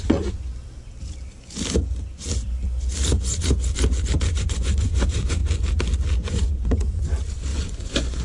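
Expanded polystyrene foam being dug, scraped and broken out by hand through an access hole in a plastic boat hull: rapid crackling clicks with squeaky rubbing and scraping. A steady low rumble runs underneath.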